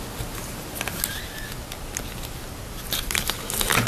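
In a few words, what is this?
plastic sheeting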